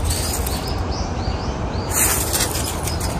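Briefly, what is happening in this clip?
Small birds chirping, a run of short high arched calls repeating throughout, over a low steady background rumble.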